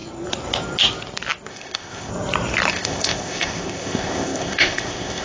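A few faint, scattered clicks and taps, the loudest about four and a half seconds in, over quiet room tone: handling noise from the markers in the teacher's hand.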